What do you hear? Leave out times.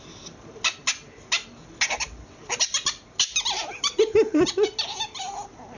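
Ferrets playing in a plastic laundry hamper.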